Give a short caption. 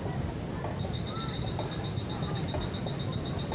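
Forest ambience: a steady high-pitched insect buzz with repeated bursts of rapid chirping, and scattered short bird calls.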